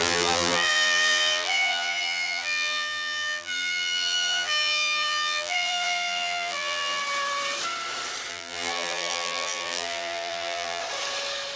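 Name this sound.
melody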